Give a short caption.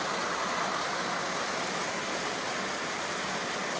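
Automatic car wash equipment running.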